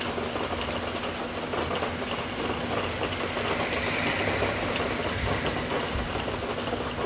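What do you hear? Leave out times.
Rain pattering steadily, with many small ticks of drops striking close by.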